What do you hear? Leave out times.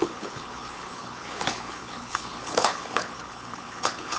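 Scattered light taps and knocks of toys being handled on a carpeted floor, over a steady low hiss.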